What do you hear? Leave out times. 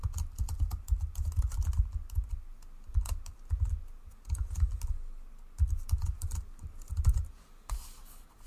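Typing on a computer keyboard.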